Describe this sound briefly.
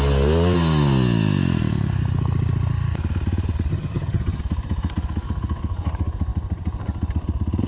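MRF 140 pit bike engine running at high, steady revs on the sandy climb.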